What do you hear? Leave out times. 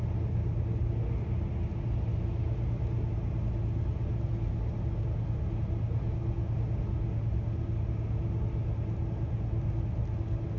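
Peterbilt 579 semi truck going steadily down the road: a low, even engine drone with a steady hiss of road noise over it.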